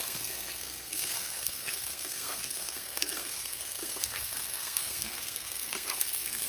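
Duck meat and potatoes sizzling in hot oil in a wok over a wood fire, a steady frying hiss with scattered small crackles as a spatula stirs them.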